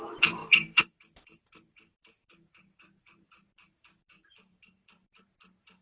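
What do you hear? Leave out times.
A man's last words.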